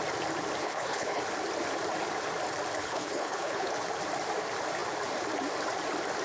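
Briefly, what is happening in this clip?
Shallow brook running over a stony riffle: a steady, even rushing of water.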